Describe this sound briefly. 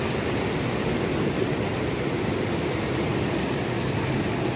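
Dam spillway in flood: a torrent of white water rushing over the concrete steps, loud and steady throughout.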